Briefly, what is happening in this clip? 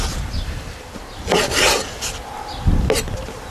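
A kitchen knife slicing dried apricots on a wooden cutting board.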